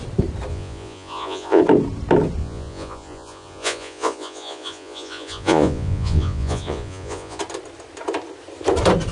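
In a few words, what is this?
power tool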